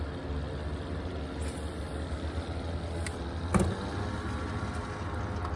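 Boat motor idling steadily, with a single knock a little under three and a half seconds in.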